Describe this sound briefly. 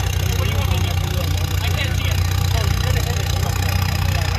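A rock-crawler buggy's engine running steadily at idle, a constant low rumble, with faint voices in the background.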